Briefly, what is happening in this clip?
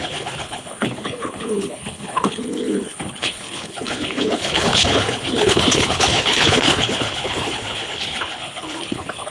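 Foraging chickens making low, repeated clucking calls, with scattered sharp clicks and rustles among them.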